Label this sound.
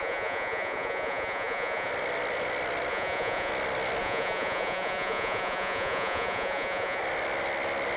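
paramotor engine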